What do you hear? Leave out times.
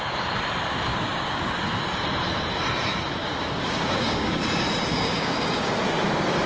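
Airbus A330 twin-jet airliner on landing approach with gear down, its engines making a continuous rumble.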